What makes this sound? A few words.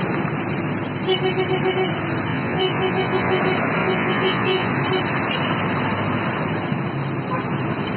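traffic noise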